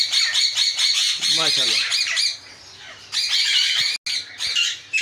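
A large flock of ring-necked and Alexandrine parakeets screeching in rapid, overlapping harsh calls, a loud racket; the calling eases off briefly about halfway through, then starts up again.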